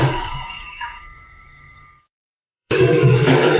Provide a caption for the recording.
Elevator Sounds - Elevator Stopping
Sound of elevator stopping
Stop, Elevator, Whirring, clicking, Stopping